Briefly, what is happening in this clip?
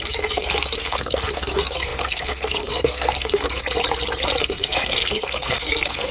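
Freshly pressed cashew apple juice running and trickling steadily down a channel in the rock.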